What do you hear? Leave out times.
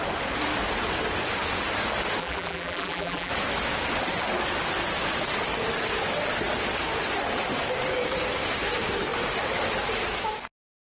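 Steady rushing and splashing of pool water stirred by a swimmer doing front crawl.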